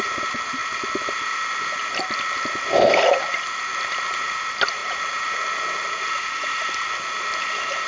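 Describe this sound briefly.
Underwater sound: a steady high-pitched hum with scattered clicks and short gurgling bursts.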